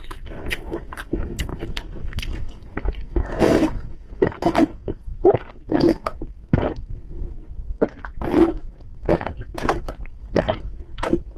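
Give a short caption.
Close-up eating sounds: slurping and gulping red chili noodle broth straight from a glass bowl, with wet chewing and mouth noises, a quick run of many short sounds and a few longer slurps.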